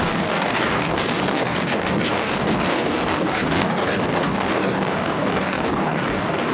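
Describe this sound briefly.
Cruiser motorcycle at steady riding speed: loud wind rushing over the microphone, with the engine's steady low drone underneath.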